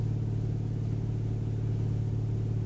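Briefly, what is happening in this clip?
Tow boat's inboard engine running steadily at wake-surfing speed: an even low hum with a few steady tones above it.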